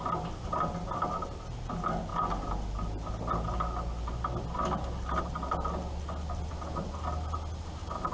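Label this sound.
fuel valve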